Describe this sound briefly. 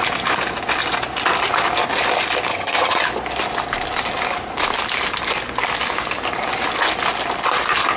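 Thin clear plastic bag crinkling and crackling in irregular bursts as a small kit is pulled out of it.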